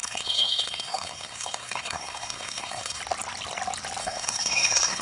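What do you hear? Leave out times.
Water pouring in a thin stream from a pipe spout, trickling and splashing steadily, with a few brief high chirps over it.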